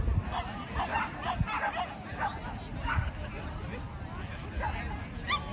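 A dog barking and yipping in short calls at intervals, over faint voices in the background.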